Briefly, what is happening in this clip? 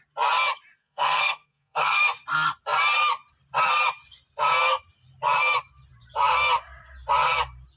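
White domestic geese honking loudly.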